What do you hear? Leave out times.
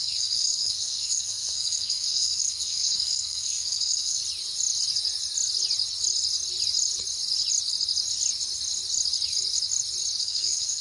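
Insect chorus: a steady, high, rapidly pulsing trill.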